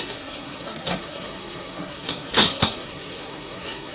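Scattered sharp plastic clicks and clacks of a YJ 3x3 speed cube being turned in the hands, the loudest pair about two and a half seconds in, over a steady background hiss.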